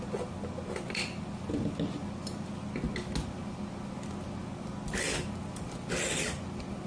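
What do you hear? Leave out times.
Small electric food chopper: plastic clicks and knocks as the jar and motor head are fitted, three short pulses.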